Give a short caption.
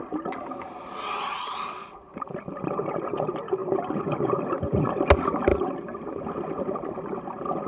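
Scuba diver breathing through a regulator underwater.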